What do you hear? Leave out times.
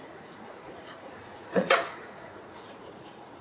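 Kitchen utensils clinking and knocking against a cooking pan.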